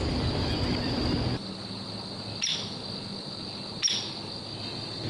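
A bird gives two sharp, short call notes about a second and a half apart, over a steady high drone of insects.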